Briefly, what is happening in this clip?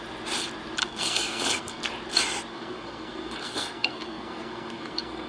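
Eating sounds as egg-topped rice is shovelled from a ceramic bowl into the mouth with chopsticks.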